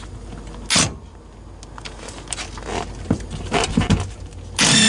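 Ridgid cordless drill with a socket bit run in short trigger bursts: a brief one about a second in and a louder, two-part whirring run at the end, as seat-base bolts are worked loose. In between come small clicks and rubbing from handling the seat's rubber skirt.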